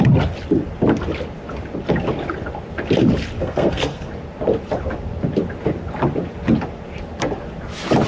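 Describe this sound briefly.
Small waves slapping against a bass boat's hull in a light chop.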